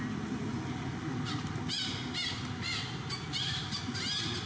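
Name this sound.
animal call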